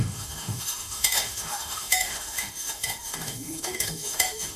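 Wire whisk stirring flour and other dry ingredients in a glass bowl: a soft scraping hiss with irregular sharp clicks of the wires against the glass.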